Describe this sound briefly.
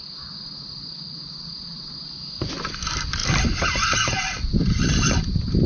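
A steady high-pitched chorus of insects.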